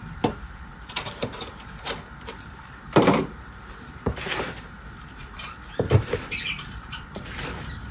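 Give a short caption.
Handling noise from a container of superworms: scattered light clicks and rustles with a few louder knocks.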